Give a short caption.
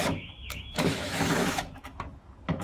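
Makita cordless drill-driver whining in short runs as it backs out screws from a washing machine's front panel, among repeated knocks and clatter of plastic panels and parts being handled.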